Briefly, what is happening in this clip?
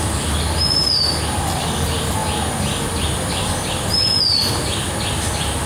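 Birds calling outside.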